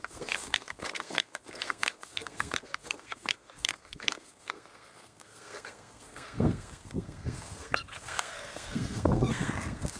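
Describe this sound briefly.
Footsteps and rustling through dry grass.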